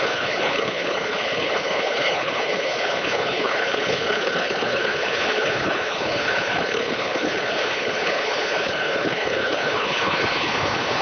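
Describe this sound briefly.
Electric hand mixer running, its beaters churning mashed potato in a stainless steel pot.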